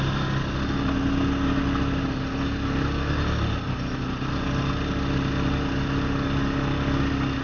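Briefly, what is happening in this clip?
ATV engine running, its pitch dipping and rising a few times as the throttle changes while riding.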